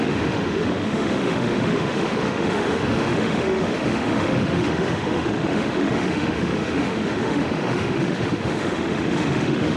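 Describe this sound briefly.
Freight train's covered hopper and tank cars rolling past close by, a steady, loud rumble and clatter of steel wheels on the rails.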